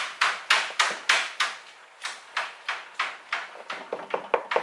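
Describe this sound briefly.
Wire whisk beating a flour-and-milk bread dough in a plastic mixing bowl.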